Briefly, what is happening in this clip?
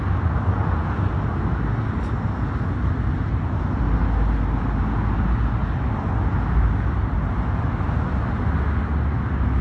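Road traffic.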